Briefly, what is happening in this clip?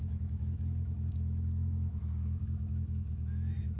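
Turbocharged VW Voyage engine with a straight exhaust, heard from inside the cabin, running under load.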